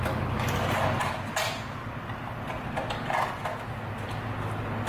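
Polycarbonate RC car body being handled and pressed onto a buggy chassis: several light plastic clicks and knocks, the sharpest near the end, over a steady low hum.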